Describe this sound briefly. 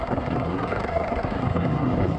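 Yamaha dirt bike running as it is ridden along a trail, with a continuous rough rumble. A steady whine comes and goes over it several times.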